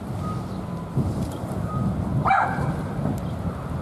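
One short, loud animal call, like a single bark, about two and a half seconds in, over a steady low rumble.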